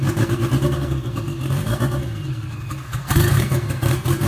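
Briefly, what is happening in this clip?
Ford Focus RS Mk1's newly fitted engine running on its first start after the swap.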